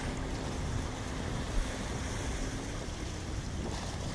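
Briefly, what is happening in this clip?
Wind buffeting the microphone over waves washing at the water's edge, with a faint steady engine hum from a boat in the background.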